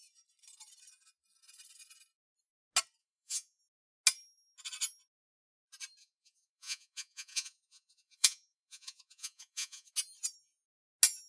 Sound effects > Objects / House appliances
Knives or Swords Scraping Together
Two knifes held together and rattling slightly. Made for that specific moment in a duel where two swordsmen hold their blades together and are still putting pressure on them, creating a very quiet clattering noise. I couldn't find anyone else who had this sound so I recorded it myself.
blade, clatter, clattering, contact, duel, echo, knife, metal, metallic, scrape, scrapping, sword, together